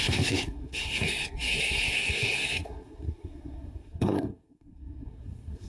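Cordless drill-driver whining in three short bursts as it backs out stiff screws holding a brass mushroom vent on a boat roof. Then handling noise and a single knock about four seconds in.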